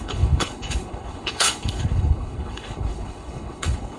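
Clicks and small knocks from a vintage Polaroid Land camera being handled as its lever and parts are tried, with one sharp click about one and a half seconds in and another near the end.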